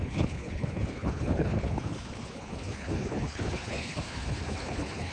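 Gusty wind buffeting the microphone in uneven low rumbling blasts.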